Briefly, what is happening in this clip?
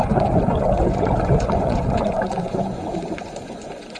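Scuba diver's exhaled bubbles rushing from the regulator, heard underwater.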